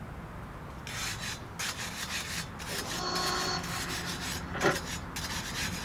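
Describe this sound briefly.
Scrubbing a dirty barbecue grill by hand: a rasping, rubbing scrape in repeated irregular strokes.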